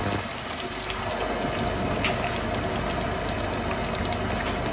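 A pot of pepper stew bubbling faintly on the hob, with small scattered pops.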